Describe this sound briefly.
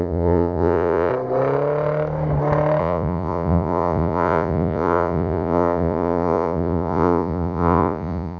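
UAZ-469 off-roader's engine revving up and down under load, its pitch rising and falling.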